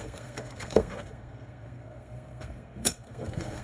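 Coilover parts being taken from a cardboard box and set down: light handling noise with two sharp knocks about two seconds apart, the second brighter and louder, like a hard part clinking as it is put down.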